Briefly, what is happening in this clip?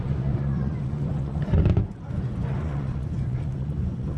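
Fireworks.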